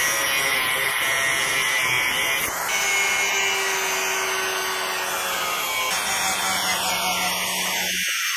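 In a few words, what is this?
angle grinder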